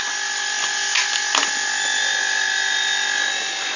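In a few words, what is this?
air compressor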